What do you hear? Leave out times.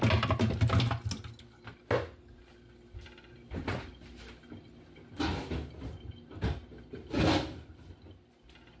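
Wet chunks of raw goat meat tipped from a bowl into a metal pot in a stainless steel sink.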